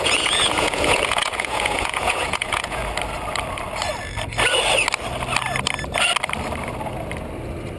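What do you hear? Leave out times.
Team Associated RC10B3 electric 1/10-scale buggy driving on concrete and pavement: the electric motor whines up and down with the throttle over the rough, clattering rush of its tyres on gritty ground and the chassis rattling.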